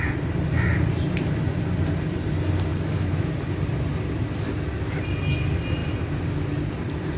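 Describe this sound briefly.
Alexandrine parakeets calling.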